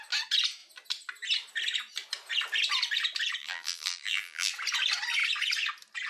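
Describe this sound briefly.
Budgerigars chattering, a dense, unbroken run of short, quick calls from several birds at once.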